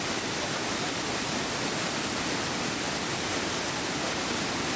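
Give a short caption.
Waterfall water pouring and splashing over rocks at close range: a loud, steady rush with no breaks.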